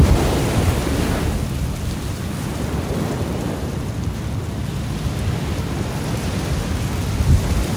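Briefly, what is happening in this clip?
Ocean waves washing against the shore with wind, picked up by a phone's microphone.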